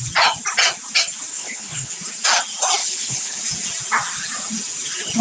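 Onion and garlic sizzling in hot oil in a metal wok, with a steady hiss. A metal utensil scrapes and knocks against the pan as they are tipped in and stirred.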